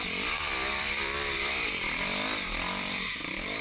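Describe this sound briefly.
Dirt bike engine heard from on board, revving up and down repeatedly through the trail riding with a rushing hiss over it.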